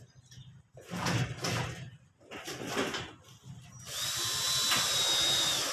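Cordless drill driving a screw through a gypsum ceiling board into the steel ceiling frame: a steady high motor whine for about two seconds, starting about three and a half seconds in and dropping slightly just before it stops. A few irregular knocks and scrapes come before it.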